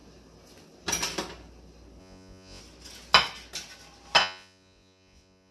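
Kitchen utensils clinking against cookware. First comes a short rattle of several clinks, then a loud clink, a softer one, and another loud clink about a second later.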